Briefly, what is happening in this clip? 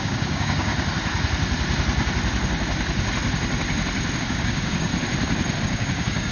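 Boeing CH-47 Chinook tandem-rotor helicopter hovering low and close, its twin turbine engines giving a steady high whine over the rapid beat of the rotor blades.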